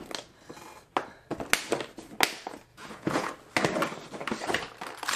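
Clear plastic tackle boxes being handled and swapped in a soft-sided tackle bag: a run of irregular plastic clacks and rattles with rustling, busiest in the second half.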